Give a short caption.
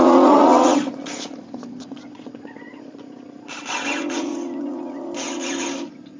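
Cordless drill driving the screws that hold a subwoofer box's mesh grille.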